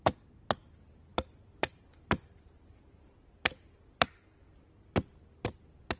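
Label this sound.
hatchet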